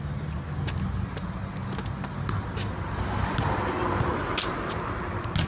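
A football being kicked and bouncing on a tarmac pitch: a handful of sharp thuds, the loudest about two and a half, three and a half and five and a half seconds in, over a low steady rumble.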